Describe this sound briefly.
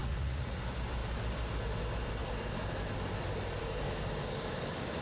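A Diamond DA40 NG's turbo-diesel engine and propeller drone steadily in the cockpit on final approach.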